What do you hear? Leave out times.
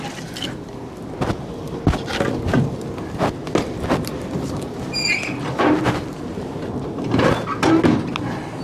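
Split firewood being loaded into the open firebox of a wood-fired maple syrup evaporator: a run of irregular wooden thunks and knocks.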